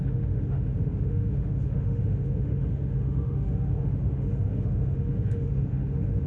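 Steady low rumble of engine and road noise heard inside a moving vehicle, with a constant hum running through it.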